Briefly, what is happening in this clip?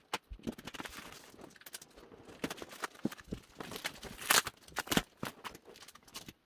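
Cardboard box and packing tape being handled: irregular crackling, rustling and scraping as the tape is pulled away and the box is worked loose, with a few sharper knocks of the cardboard.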